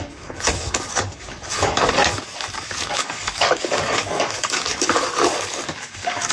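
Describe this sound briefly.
Paper scraps being handled and sorted: soft rustling with scattered light taps and clicks.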